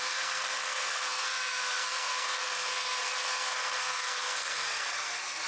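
Makita battery-powered electric chainsaw running at speed and cutting into a log: a steady motor whine over the chain's hiss, easing slightly about four and a half seconds in. The chain is running kind of smoother on the freshly dressed bar.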